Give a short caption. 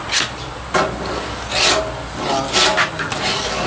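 Filler spreader scraping and smoothing body filler along the edge of a steel sidecar panel: a dozen or so short, irregular strokes as the corner is shaped.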